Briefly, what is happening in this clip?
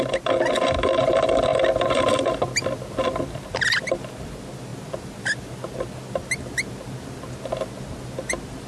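Rainbow lorikeet feeding on soft fruit close to the microphone: scattered small clicks and wet bites of its beak in the flesh.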